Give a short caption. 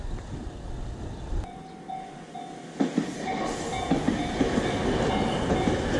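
A Tobu Tojo Line electric commuter train rumbling past at a level crossing, its wheels clacking over the rail joints.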